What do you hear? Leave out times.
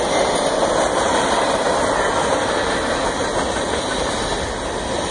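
Freight cars rolling past at close range: a steady rumble of steel wheels on the rails that does not let up.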